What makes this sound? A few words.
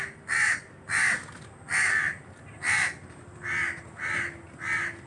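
crow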